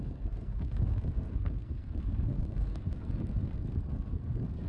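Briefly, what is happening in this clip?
Loud wind rumble on the microphone of a camera riding along on a mountain bike in motion, with a few faint clicks.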